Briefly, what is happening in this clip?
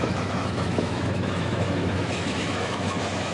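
Loaded coal hopper cars rolling past with a steady clatter of wheels on the rails.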